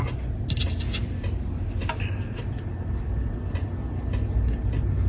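Small scattered clicks and taps of a multimeter probe on circuit-board pads over a steady low hum. Near the end a multimeter's continuity beeper starts a steady high beep with a short break, signalling a connection between the probes.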